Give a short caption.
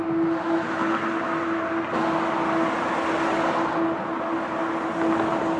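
Ambient sound-art drone: a steady held tone under a dense rushing noise wash that swells and ebbs.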